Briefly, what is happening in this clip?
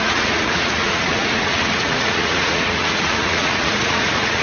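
Automatic horizontal hydraulic baling press running: a steady loud machine noise with a low hum from its motor and hydraulic pump.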